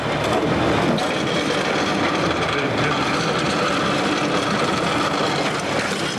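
Heavy wrecker tow truck running and hoisting a crushed pickup on its boom and chains: a steady mechanical noise that fades out near the end.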